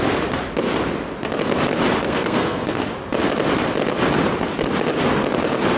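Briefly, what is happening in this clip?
Fireworks display: a dense, unbroken barrage of bangs and crackling from aerial bursts going off in quick succession.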